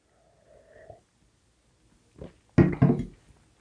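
A man quietly sipping beer from a glass, then a brief sound from his voice about three seconds in, as he tastes it.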